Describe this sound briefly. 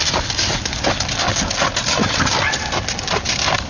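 Mule's hooves striking sand-and-gravel arena footing at a jog.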